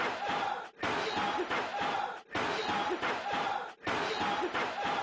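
A man's voice yelling and screaming, the same loud burst repeating about every second and a half with brief breaks between.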